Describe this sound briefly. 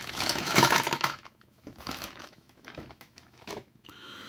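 A clear plastic zip-lock bag crinkling as it is handled and tipped out.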